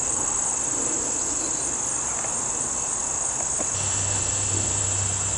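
Steady, high-pitched chorus of insects. A low, steady hum comes in about three and a half seconds in.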